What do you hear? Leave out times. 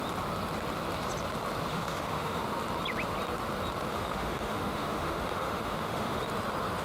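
Steady rain falling on a stony riverbank, a constant even patter.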